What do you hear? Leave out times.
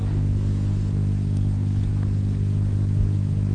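A steady low hum with several even overtones, under a layer of hiss and a few faint ticks.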